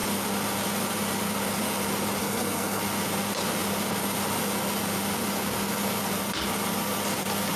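Steady hum and hiss of a kitchen at the stove, with two sharp knocks of a utensil against a pan, a light one about three and a half seconds in and a louder one about three seconds later.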